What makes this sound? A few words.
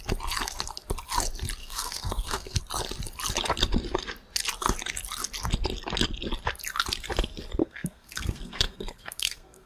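chewing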